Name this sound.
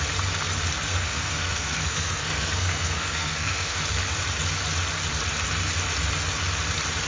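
hiss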